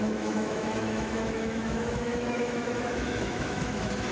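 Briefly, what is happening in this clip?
ET2 DC electric multiple unit pulling away from a platform, its wheels rumbling over the rails and its traction drive whining, the whine climbing in pitch as the train gathers speed.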